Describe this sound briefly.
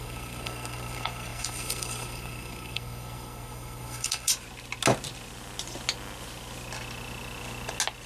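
Plastic clicks and knocks of a cordless phone handset being handled, its battery compartment opened and closed and its keys pressed.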